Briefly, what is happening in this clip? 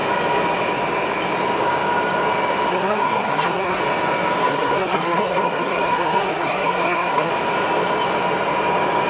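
Metal lathe running steadily with a high whine while a home-made roller presses against a spinning 2 mm sheet-steel disc, spin-forming it over a mandrel.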